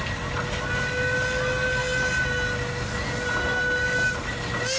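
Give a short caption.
Steam whistle blowing about five toots over the steady low rumble of a J.I. Case steam traction engine driving past.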